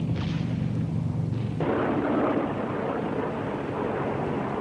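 Four-engine B-17 bomber's piston engines droning steadily, joined from about one and a half seconds in by a louder rushing roar that drops away near the end.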